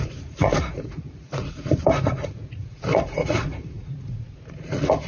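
Kitchen knife slicing through a bundle of imitation crab sticks and knocking on an end-grain wooden cutting board: four cuts, a second or more apart.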